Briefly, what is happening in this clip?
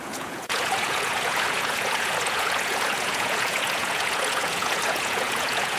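Shallow rocky stream running over stones in a steady rushing, burbling wash.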